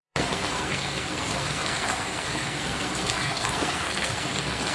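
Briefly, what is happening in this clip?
Chicken pieces frying in bubbling oil in a pan, stirred with a spatula.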